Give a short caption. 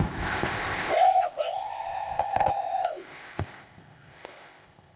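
Fireworks going off: clusters of sharp bangs and crackles over a hissing rush.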